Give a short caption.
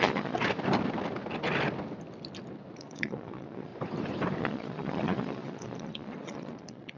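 Airflow buffeting the microphone of a camera mounted on a hang glider in flight.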